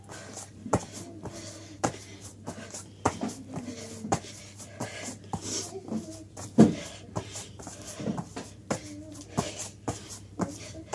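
Hands and forearms tapping and thumping on a foam floor mat during plank up-downs, an irregular soft knock about once or twice a second with scuffing in between; the loudest thump comes about six and a half seconds in.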